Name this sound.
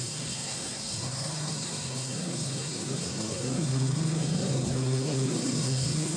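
quadcopter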